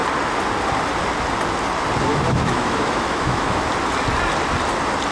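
Steady rushing noise of wind on the camera microphone over an outdoor football pitch, with a single low thump a little under two and a half seconds in.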